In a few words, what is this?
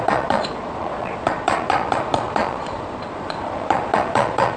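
chisel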